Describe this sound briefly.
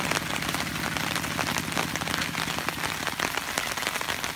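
Steady rain falling on a field.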